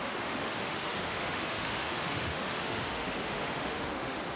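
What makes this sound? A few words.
river rapids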